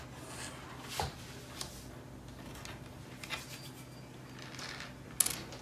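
Small wooden stamp-game tiles being picked up and set down on a wooden table: a few faint taps and clicks, the sharpest about five seconds in.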